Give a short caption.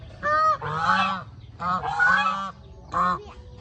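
Domestic geese honking, a run of about six loud, harsh calls in quick succession.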